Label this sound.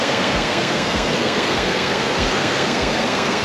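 creek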